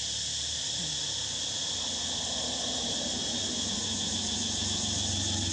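Steady, high-pitched insect drone, with a low hum underneath that grows a little stronger near the end.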